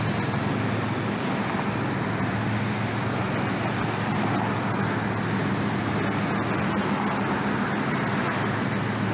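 Steady rumble of a long freight train's boxcars and tank cars rolling across an elevated steel-truss railway bridge, mixed with city street traffic.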